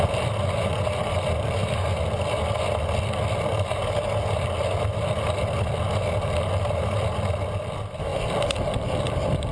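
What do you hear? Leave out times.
Wind rushing over a bike-mounted action camera's microphone, mixed with tyre and road noise from a road bike riding at speed.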